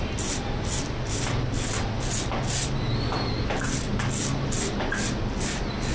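Mühle R41 safety razor with a PermaSharp blade scraping through lathered stubble in short, faint strokes, about two to three a second, during the first pass of a wet shave.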